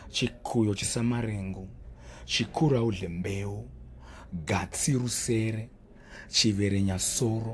The Book Cafe, Harare, Zimbabwe - The Black Poet recites “Africa, my Wonderland…”
The Black Poet aka Mbizo Chiracha recites his work for my mic in the small accountant’s office at the Book Café Harare, where he often presents his songs during Sistaz Open Mic and other public events. In the middle of the piece the poet asks: “Where are you African names? In which clouds are you buried…?”